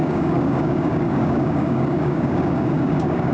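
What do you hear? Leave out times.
Steady cabin noise of a Boeing 737-800 in flight: a low, even rush of airflow and hum of its CFM56-7B engines.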